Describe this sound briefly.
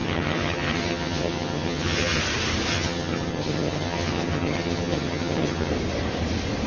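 Freight cars of a mixed train, covered hoppers and tank cars, rolling slowly past: a steady rumble of steel wheels on rail with clickety-clack over the rail joints.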